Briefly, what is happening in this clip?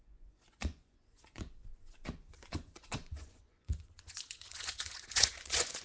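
Crinkly plastic wrapping of a trading-card pack being torn and crumpled by hand.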